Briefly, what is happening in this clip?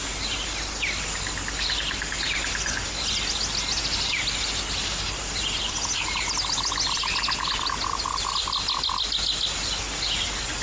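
Outdoor nature ambience of calling animals.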